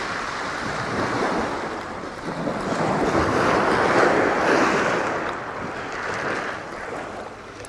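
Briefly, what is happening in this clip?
Small waves washing in and drawing back on a shingle beach, the surf swelling and easing a few times.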